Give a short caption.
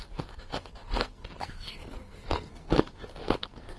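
Crushed ice being bitten and chewed.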